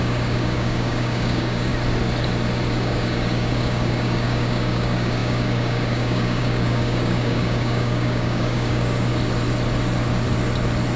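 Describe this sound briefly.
Steady low hum over a constant hiss from a reef aquarium's running pumps and circulating water.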